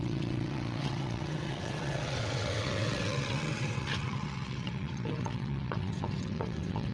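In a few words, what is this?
engine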